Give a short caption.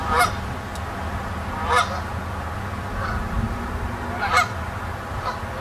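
Canada geese on the water honking.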